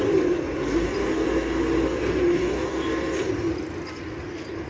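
Heavy mobile crane's diesel engine running under load as it hoists a wrecked truck on slings, a drone whose pitch wavers up and down over a low rumble. It eases off near the end.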